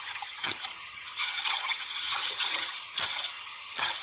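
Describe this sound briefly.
Hands digging and scooping wet paddy mud and water out of a hole: irregular sharp wet slaps and splashes, over a steady faint hiss.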